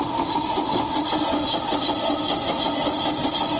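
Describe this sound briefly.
Narrow-gauge steam locomotive under way, heard from its footplate.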